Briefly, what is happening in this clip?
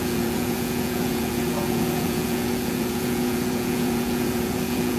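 A constant low mechanical hum at a steady pitch, over an even steady hiss.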